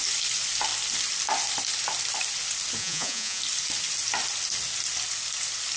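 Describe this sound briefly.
Chopped onion, green chilli and cumin seeds sizzling in hot oil in a deep non-stick pan: a steady high sizzle with scattered pops. A wooden spatula stirs them, knocking against the pan now and then.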